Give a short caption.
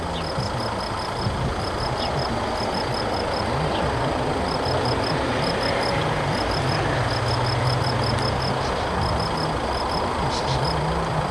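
Class 66 diesel locomotive approaching with a long freight train, its two-stroke EMD V12 engine growing steadily louder.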